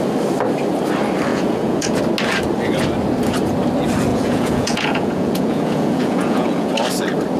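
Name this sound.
boat engine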